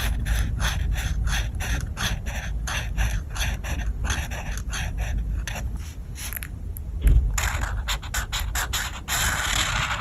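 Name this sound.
marker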